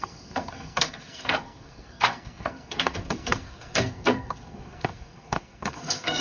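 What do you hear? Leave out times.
Aluminum railing balusters clinking and knocking against each other and the metal rails as they are picked up and fitted into place.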